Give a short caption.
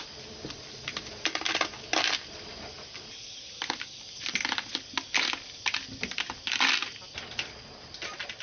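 Dried corn kernels being stripped off the cob by hand and dropping into a plastic bucket: quick, irregular clicks and rattles.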